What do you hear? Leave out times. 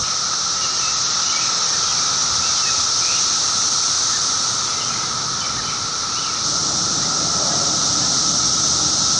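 Loud, steady chorus of 17-year periodical cicadas: a continuous high buzzing drone with a steady lower hum beneath it.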